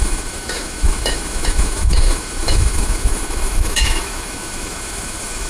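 Metal wok spatula knocking and scraping against a wok about six times at uneven intervals as it stirs kimchi and rice cakes, the loudest knock about four seconds in, over a steady hiss.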